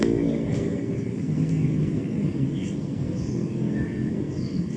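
Low steady engine drone from a distance, fading out about half a second in, over forest ambience with a few short bird chirps and faint clicks.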